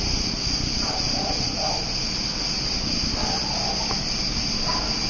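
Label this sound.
insects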